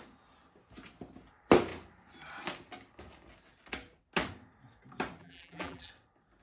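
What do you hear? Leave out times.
Plastic strapping bands around a cardboard box being cut through with a knife: a series of sharp snaps as the tensioned bands give, with scraping and rustling between.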